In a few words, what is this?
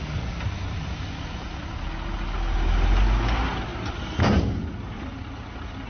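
dump truck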